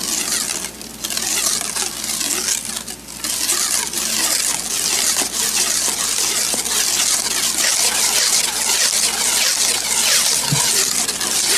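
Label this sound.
plastic wrap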